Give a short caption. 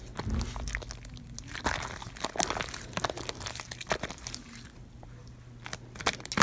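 Homemade no-glue soap-and-salt slime being squished, kneaded and pressed flat by hand, giving irregular sticky crackles and small pops.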